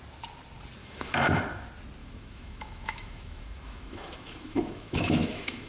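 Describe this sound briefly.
Metal clinks, knocks and scrapes as a motorcycle carburetor is handled on a workbench and its stuck float bowl worked loose by hand.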